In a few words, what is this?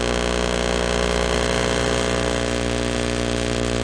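hum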